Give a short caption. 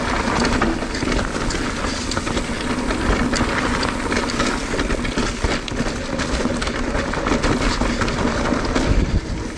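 Wind rushing over an action camera on a mountain bike riding a dirt flow trail, with a steady low rumble of tyres on dirt.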